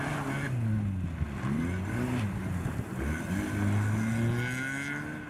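Skoda Fabia's engine revving hard and dropping off about three times as it is driven through a slalom, with tyres squealing on the turns.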